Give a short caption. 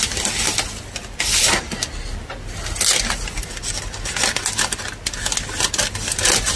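Patchouli incense sticks being counted out and bagged: several bursts of clear plastic bag crinkling and rustling, with scattered light clicks and taps of the sticks knocking together in between.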